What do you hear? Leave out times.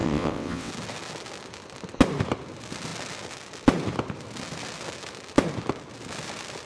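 Joker's Wild 1.3G firework cake firing.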